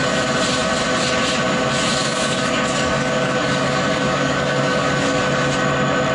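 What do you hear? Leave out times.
Okuma lathe running, its headstock gearing giving a steady multi-toned whine as the chuck turns a steel shaft.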